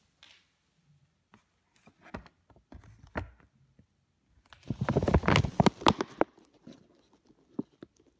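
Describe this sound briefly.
Handling noise from the recording device as it is reached for and stopped: scattered clicks and knocks.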